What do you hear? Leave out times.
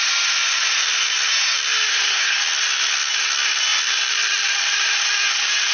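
Dremel rotary tool with a grinding stone running at high speed against a brake shoe, grinding down the old rivet heads so the worn lining can be removed. A steady motor whine with a continuous grinding hiss.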